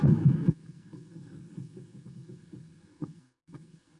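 A loud, low pulsing buzz, about ten pulses a second, with a few brief high ringing tones over it. It cuts off suddenly under a second in and leaves only a faint low pulsing with a couple of small clicks.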